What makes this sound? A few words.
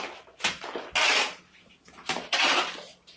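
trowel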